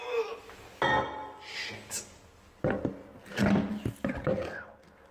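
Several sharp knocks and clatters in a small room, the loudest about a second in and around three and a half seconds in, with faint voices between them.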